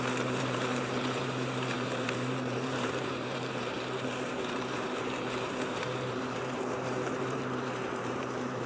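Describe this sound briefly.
Powersmart 26-inch 80-volt cordless self-propelled lawn mower running under load, its twin blades spinning with a steady electric hum as it mows and bags leaves. It grows slightly fainter as it is pushed away.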